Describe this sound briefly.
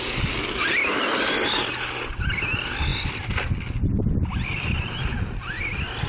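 Traxxas Stampede 4x4 RC monster truck's electric motor whining.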